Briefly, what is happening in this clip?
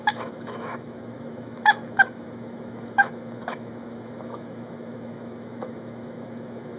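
Black-and-white cat at a window screen giving short, clipped meows toward squirrels it cannot reach. About a dozen calls, some in quick pairs, spread over the first two-thirds, with a steady low hum underneath.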